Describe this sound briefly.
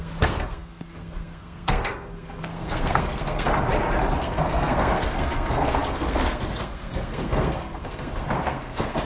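Large four-wheeled plastic recycling bin being pushed across concrete, its castors rumbling and the bin body rattling.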